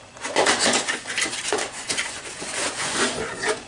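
A cardboard box being opened and a clear plastic cosmetic organizer case pulled out of it: rustling and scraping with many light plastic clicks and knocks, and a sharp click near the end.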